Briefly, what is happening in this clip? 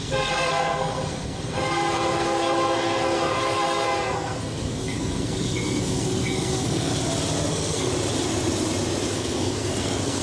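Brand-new BNSF GE diesel locomotives blow their air horn, a chord of several notes, in three blasts (long, short, long) on approach.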